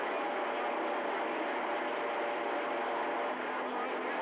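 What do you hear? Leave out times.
CB radio receiver picking up a signal with no clear speech.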